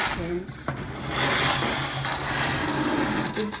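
A plastic Lego brick model being turned and slid across a wooden tabletop: a click at the start, then about two seconds of rubbing, scraping noise.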